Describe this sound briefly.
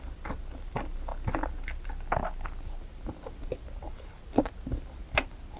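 Close-miked biting and chewing of madeleines, with crisp crunches and wet mouth clicks scattered throughout.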